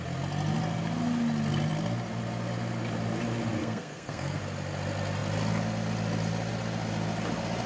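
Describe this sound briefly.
Heavy diesel engine idling steadily.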